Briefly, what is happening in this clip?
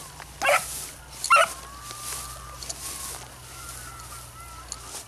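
Hunting beagles giving tongue on a rabbit trail.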